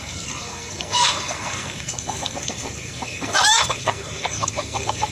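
Chickens clucking with short repeated calls, and one loud, short squawk about three and a half seconds in.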